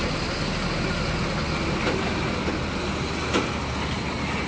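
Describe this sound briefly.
Scania heavy-haul truck pulling a long low-loader trailer slowly past, its diesel engine running loudest as the cab goes by.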